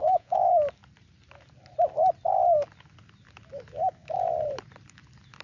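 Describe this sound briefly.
Spotted dove cooing.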